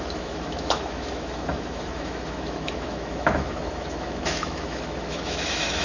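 Pieces of raw pig's feet dropped one at a time into a pot of boiling water, with a few short splashes and knocks against the pot, the loudest about halfway through, over the steady bubbling of the water. A brief hissing splash comes near the end.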